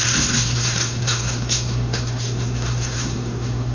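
Dry oats shaken out of a cardboard canister into a small plastic container on a kitchen scale: a light, gritty rustle in short spurts, heaviest in the first two seconds and then trickling more faintly.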